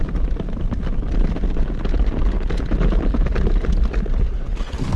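Wind buffeting a moving camera's microphone as a deep, continuous rumble, with irregular clicks and rattles of movement over a stony trail.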